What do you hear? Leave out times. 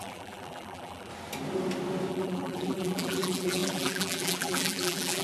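Kuppet twin-tub portable washer's wash tub agitating a load of bedding.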